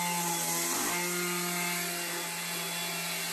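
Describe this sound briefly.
Electric orbital sander with a rectangular pad, hooked to a dust-extraction hose, running steadily as it is worked across a dark-lacquered maple cabinet door, sanding the old finish down toward bare wood. It makes a steady hum whose higher tones waver in pitch as the sander moves and the pressure on the pad changes.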